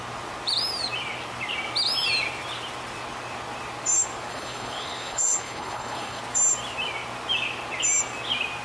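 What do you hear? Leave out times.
Northern mockingbird singing over a faint steady hum.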